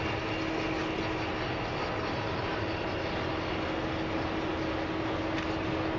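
Giant mining haul truck tipping its raised bed: the rush of a load of dark rock sliding out onto the heap, over a steady engine hum.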